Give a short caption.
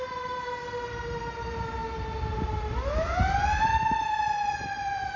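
Fire engine siren wailing over a low rumble.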